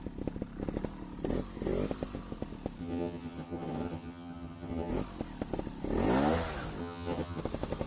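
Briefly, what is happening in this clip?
Trials motorcycle engine ridden at low speed, blipped sharply several times, each rev sweeping up and falling away.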